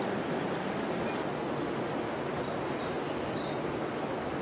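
Steady rushing outdoor ambient noise, with a few faint high bird chirps in the middle.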